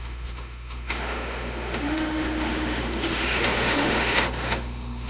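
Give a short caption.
The tape mechanism of a 1984 JC Penney 5053 VHS VCR running in play with the cover off: a steady low hum from the motors and spinning head drum.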